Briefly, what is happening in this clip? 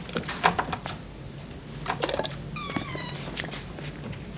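Footsteps and light knocks.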